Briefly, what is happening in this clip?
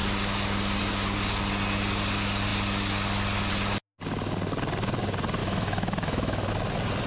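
UH-1Y Venom helicopter's main rotor and twin turboshaft engines running steadily on the ground.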